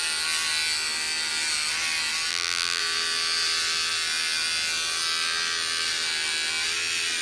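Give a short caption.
Electric pet hair clippers buzzing steadily as they trim a dog's fur.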